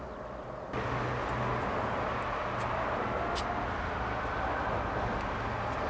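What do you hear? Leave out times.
Jet airliner engine noise in the open air: a steady rush with a faint whine.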